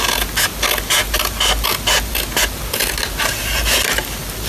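Small scissors cutting through cardstock in a run of short, irregular snips, with one louder snip about three and a half seconds in.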